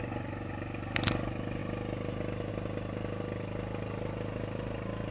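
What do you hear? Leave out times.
Linhai XWR 260 ATV's single-cylinder four-stroke engine running as the quad drives through shallow river water, with splashing spray.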